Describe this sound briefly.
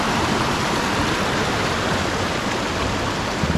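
Shallow, clear river rushing over boulders and small rapids: a steady, even rush of water.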